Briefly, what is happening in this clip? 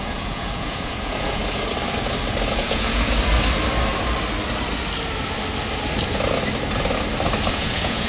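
Two Clyde-EMD diesel locomotives, T class T377 and B class B80, running light at low speed.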